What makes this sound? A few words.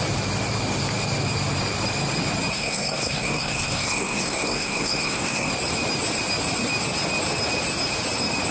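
insects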